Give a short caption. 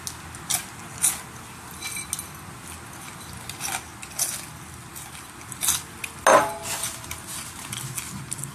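Chewing and crunching of dried chili pepper pieces, with small scattered clicks as fingers pick pieces out of a glass bowl.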